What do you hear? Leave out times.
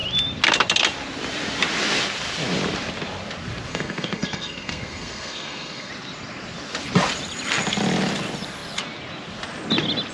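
Ducks quacking in short repeated calls, with small birds chirping.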